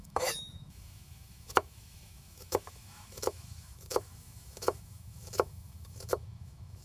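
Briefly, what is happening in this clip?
Chef's knife chopping a red onion on a cutting board.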